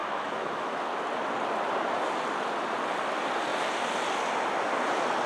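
Steady, even rushing outdoor noise with no distinct pecking strikes standing out.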